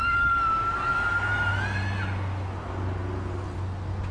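Emergency vehicle siren holding one high, steady note for about two seconds, rising slightly before it breaks off. A low, steady hum of passing street traffic follows in the second half.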